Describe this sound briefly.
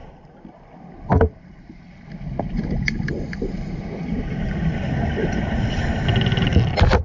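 Muffled underwater sound of a diving pool picked up by a camera in the water: a continuous rumbling wash with faint steady tones.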